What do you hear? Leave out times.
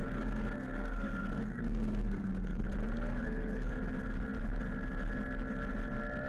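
Onboard sound of a small motorbike engine running hard at high, fairly steady revs. Its pitch drops and picks up again several times as the throttle is eased for corners.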